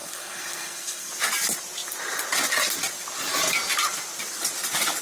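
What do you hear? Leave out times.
Kitchen utensils and dishes clinking and knocking.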